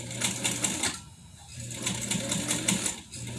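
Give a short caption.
A 1957 Atlas straight-stitch sewing machine sewing a seam in four short runs of rapid stitching, with brief pauses between them.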